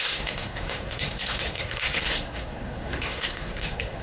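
A foil trading pack being torn open and its wrapper crinkled. The crackling is loudest at the start and thins out to a few small crinkles by about two and a half seconds in.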